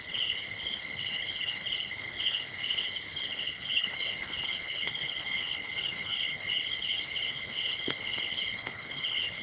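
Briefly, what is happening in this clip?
Night insect chorus of several crickets calling at once.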